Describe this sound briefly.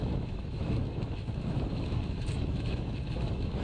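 Wind rushing over the microphone of a camera on a moving bicycle, over a steady road rumble.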